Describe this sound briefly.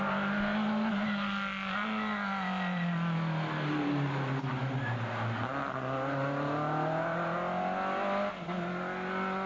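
Rally car engines revving hard on a tarmac stage. The pitch climbs and drops again and again through gear changes as cars pass one after another.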